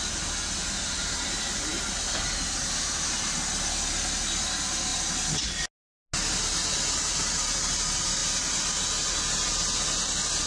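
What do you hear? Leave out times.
Steady hiss of steam escaping from a standing Merchant Navy class steam locomotive.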